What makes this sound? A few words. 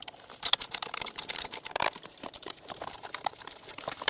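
power tool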